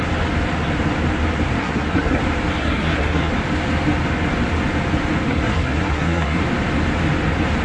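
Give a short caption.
Steady rumble of a tugboat's diesel engines, mixed with wind and rushing water.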